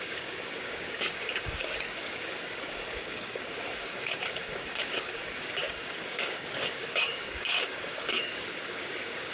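Titanium folding spork clicking and clinking against a titanium mug and its lid: about ten sharp metallic clinks, a few ringing briefly, over a steady hiss from the gas stove burning under the mug.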